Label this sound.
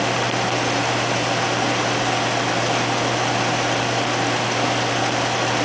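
background noise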